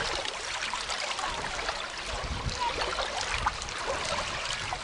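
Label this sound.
lake waves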